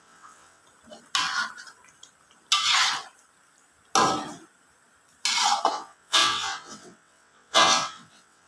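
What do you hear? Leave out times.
Metal spatula scraping and clanking against a metal wok as a pot of fish curry is stirred.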